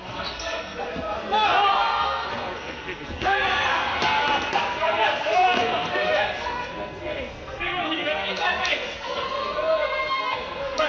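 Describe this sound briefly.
Players calling out and running on the wooden floor of an indoor sports hall during an ultimate frisbee game, with the calls and footfalls echoing around the hall.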